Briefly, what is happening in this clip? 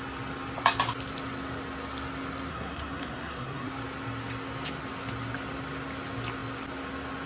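Thick tomato meat sauce bubbling at a simmer in a pan, over a steady electrical hum with a low throb that pulses on and off.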